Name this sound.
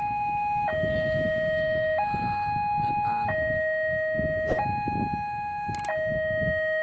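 level crossing alarm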